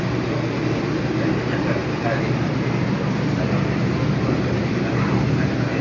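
Steady low background noise of a room with faint, indistinct voices.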